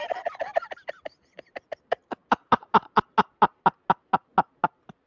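Laughter in a long run of short, even 'ha' bursts, about five a second, thinning out and stopping about four and a half seconds in.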